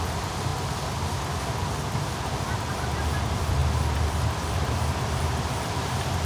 Tempelhofer Feld, Berlin, Deutschland - summer afternoon
place revisited. it sounds like autumn, also because nature suffers from the drought this summer
(Sony PCM D50, Primo EM172)